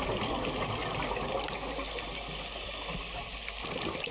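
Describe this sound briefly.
Scuba diver's breathing heard underwater.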